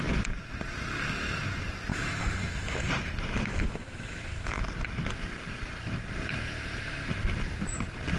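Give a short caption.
Small motorcycle engine running at low speed while the bike is ridden slowly.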